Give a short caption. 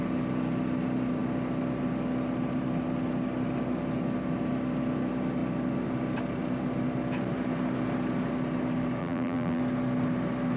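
Fiat 126p's rear-mounted air-cooled two-cylinder engine running at a steady highway cruise, heard from inside the cabin as an even, unchanging hum over road noise.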